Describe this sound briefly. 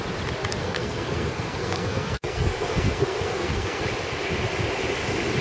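Wind rumbling on the microphone, with faint voices in the background.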